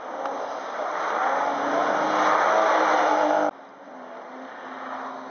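Rally car engine coming along the stage, growing louder to a peak about two and a half to three and a half seconds in, then cutting off suddenly; after the cut a car engine goes on more faintly.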